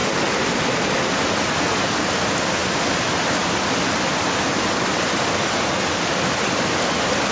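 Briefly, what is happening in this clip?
A rocky mountain stream rushing over rapids, a steady full rush of water.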